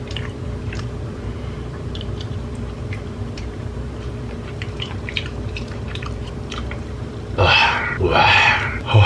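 A man slowly chewing a bite of butter-grilled abalone, with faint wet mouth clicks. Near the end come three loud breathy sighs of relish.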